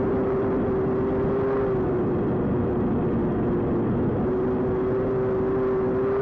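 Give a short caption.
Twin electric motors and propellers of an AtomRC Swordfish FPV plane, heard from on board as a steady droning tone over a constant rush of wind.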